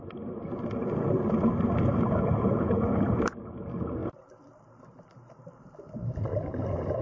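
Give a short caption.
Underwater noise picked up by a diving camera: a dense rumble and gurgle of water with a faint steady hum and a few sharp clicks.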